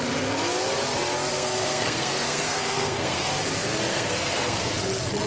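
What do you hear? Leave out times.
Several demolition derby cars' engines revving together, loud and continuous, their pitches overlapping as each driver repeatedly speeds up and backs off.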